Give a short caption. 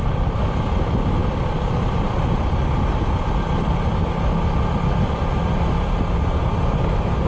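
A 97cc motorbike running at a steady speed, its small engine holding one even hum over a dense low rumble of riding noise.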